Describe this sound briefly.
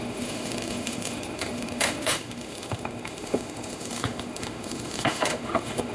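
Clinks and knocks of a metal utensil against a ceramic mug and stone countertop as a waffle is pressed into the mug: a dozen or so sharp, separate taps.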